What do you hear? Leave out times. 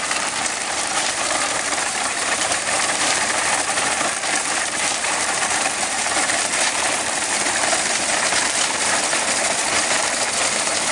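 Vintage tractor engine running as it pulls a binder cutting corn.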